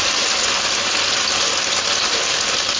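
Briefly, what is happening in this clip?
A few light clicks and taps from handling the bowl, plate and bread.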